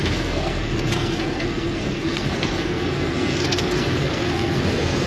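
Steady low rumble of a car driving slowly on a paved road, heard from inside the cabin, with a faint steady hum and a few light clicks.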